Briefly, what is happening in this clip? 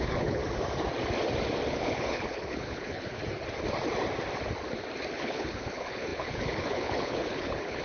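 Sea waves breaking and washing over shoreline rocks.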